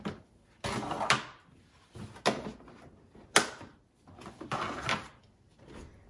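Several separate knocks and clatters, roughly a second apart, with short scraping and rustling among them, like objects, drawers or cupboard doors being handled. The sharpest knock comes about halfway through.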